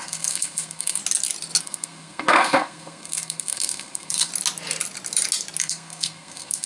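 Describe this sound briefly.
Pliers cutting and prying the nickel connecting strips off laptop-battery 18650 lithium-ion cells, with cells clinking against each other: irregular metallic snips, clicks and scraping.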